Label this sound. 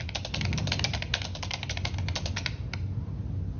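keyboard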